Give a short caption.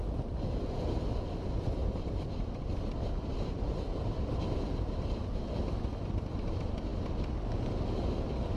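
A 2006 Suzuki DR650SE's single-cylinder engine running at a steady cruising speed, mixed with heavy wind on the microphone and road noise, all at an even, constant level.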